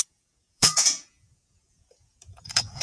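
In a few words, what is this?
air rifle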